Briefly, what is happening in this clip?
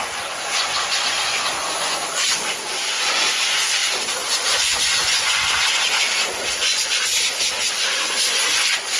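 Scrubbing on the plastic engine-bay covers of a VW Passat B7 during cleaning.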